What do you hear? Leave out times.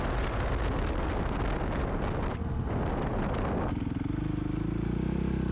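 Suzuki 450 dirt bike's single-cylinder four-stroke engine, ridden under way.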